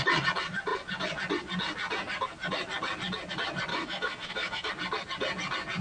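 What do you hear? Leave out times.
Coping saw with a fine-toothed blade, 15 or 18 teeth per inch, back-cutting the coped end of a piece of crown moulding in quick, even back-and-forth strokes. The strokes are faint.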